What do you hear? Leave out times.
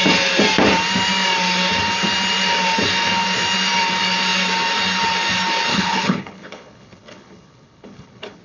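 Power drill with a 3/16-inch bit running at a steady whine as it bores through a plastic trash can lid.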